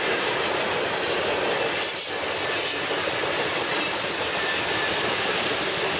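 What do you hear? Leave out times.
Freight train of coal hopper and gondola cars rolling past close by: a steady, loud rolling noise of steel wheels on rail, with faint high-pitched wheel squeal.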